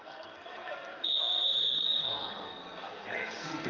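A referee's whistle gives one long, steady, high blast about a second in, lasting about a second before it fades. Voices carry through the arena hall behind it.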